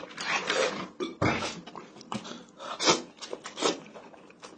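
Eating sounds close to the microphone: instant noodles slurped up from chopsticks and chewed, in an irregular run of short slurps and mouth noises.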